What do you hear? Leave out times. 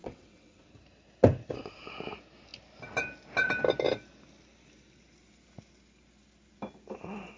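Kitchenware being handled: dishes and containers clatter and knock as they are taken out of a cupboard and set down on a stone counter. The sharp knocks come singly or in short clusters, with a quieter spell in between.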